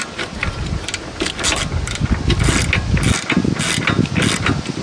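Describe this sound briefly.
Socket ratchet wrench clicking in quick runs as bolts on a steel trailer-tongue bracket are worked, mixed with sharp metallic clinks of tools and hardware.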